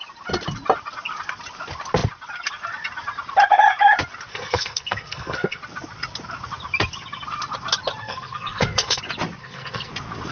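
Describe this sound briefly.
Chickens clucking.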